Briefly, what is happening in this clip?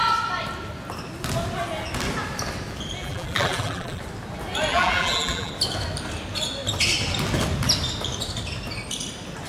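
Live basketball game sound in a gymnasium: a basketball bouncing on the wooden court amid players' and bench shouts and calls.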